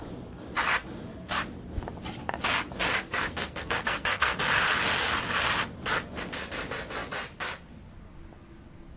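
Plastic hand-pump pressure sprayer being pumped up, a run of short swishing strokes about three a second, with a stretch of steady hiss in the middle. It is being pressurised before spraying plants against spider mites.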